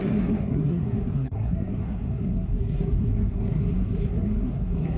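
A vehicle engine idling steadily, just after its revs drop away at the start.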